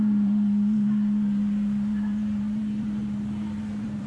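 Martin DCME acoustic guitar letting its last strummed chord ring out, the higher strings fading first so that one low note is left sounding, slowly dying away.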